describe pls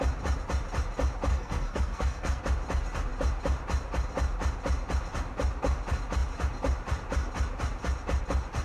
Sound effects > Other mechanisms, engines, machines
Động Cơ 8
Engine for big wood saw. Record use iPhone 7 Plus 2025.05.28 15:32
gasoline, engine, motor, piston